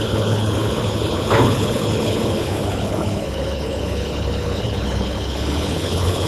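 Heavy diesel engine of a BEML BE1000 hydraulic excavator working under load as it swings and digs into iron ore fines, with a steady hum. A brief sharp sound comes about one and a half seconds in, and the engine note grows deeper and heavier in the middle as the bucket digs.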